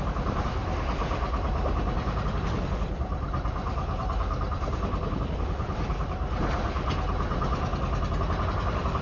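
An engine running steadily, a constant low drone with an even ripple, with no change in speed.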